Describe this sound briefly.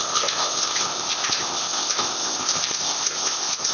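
Water gushing from a pump outlet pipe into a concrete tank, over the steady running of the old black diesel engine that drives the pump.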